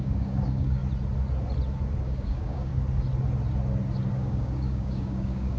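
Repeated short scraping strokes of a Terra Knives Forester's Magnacut blade shaving curls off a wooden stick to make a feather stick. Under them runs a steady low mechanical hum, like a distant motor.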